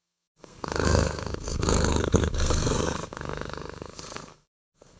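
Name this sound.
cat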